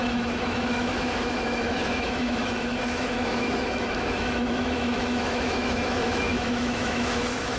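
Mixed freight train cars rolling past: a steady rumble of steel wheels on rail with a steady humming tone running through it.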